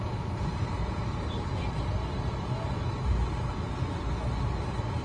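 Steady low rumble and hiss of a busy street-food stall, even throughout with no distinct events.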